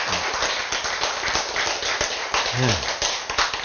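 An audience applauding with many hands clapping densely together, fading away near the end.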